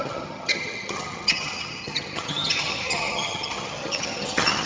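Badminton rally: sharp clicks of rackets striking the shuttlecock, the two loudest about 0.5 and 1.3 seconds in, mixed with short high squeaks of court shoes on the wooden floor.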